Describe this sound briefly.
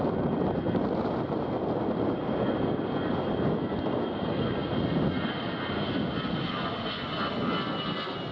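Airbus A319 jet airliner's CFM56 turbofans at take-off thrust as it climbs out past overhead.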